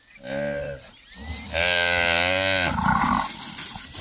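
Cattle mooing: a short moo about half a second in, then a long, louder moo about two seconds in.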